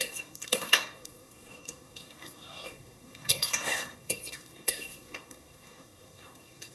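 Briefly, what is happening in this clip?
Metal fork clinking and scraping against a ceramic plate in scattered short strokes, as the last of the carbonara sauce is gathered.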